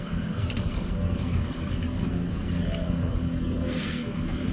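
Steady high-pitched chirring of crickets in the evening background, several thin tones held without a break, over a low steady rumble, with a few faint ticks.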